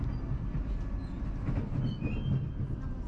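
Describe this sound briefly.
Electric commuter train running between stations, heard from inside the carriage: a steady rumble of wheels on rails, with scattered clicks from the track and faint little squeaks.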